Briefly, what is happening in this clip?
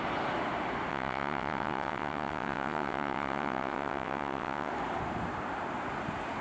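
Airbus A319 airliner's jet engines on final approach, passing close: a steady rush with a high whine that drifts slightly down in pitch.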